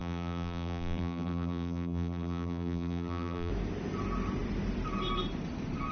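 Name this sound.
reversing alarm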